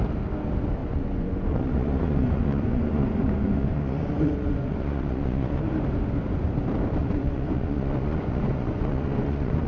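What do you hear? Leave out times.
Ski-Doo MXZ snowmobile engine running at trail-cruising speed, with track and wind noise.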